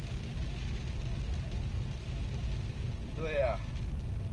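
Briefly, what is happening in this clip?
Steady low rumble of a car driving on a rain-soaked road, heard from inside the cabin: engine and wet tyres, with rain noise above.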